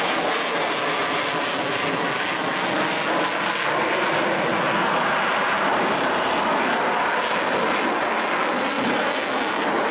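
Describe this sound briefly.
Loud, steady engine noise from a US Navy EA-18G Growler's twin General Electric F414 afterburning turbofans as the jet banks overhead, its pitch wavering slowly.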